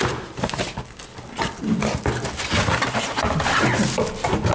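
Paper and a plaque folder being handled close to a desk microphone: rustling with scattered sharp clicks and light knocks.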